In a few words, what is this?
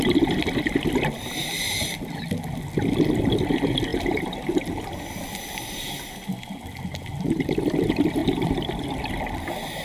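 water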